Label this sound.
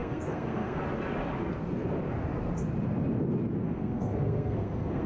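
jet aircraft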